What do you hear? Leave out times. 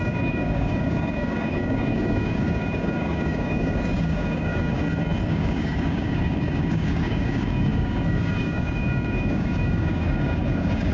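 A freight train of intermodal well cars rolling steadily past a grade crossing, its wheels giving a continuous rumble and clatter on the rails. Several steady high-pitched tones ring above the rumble, and some of them drop out part way through.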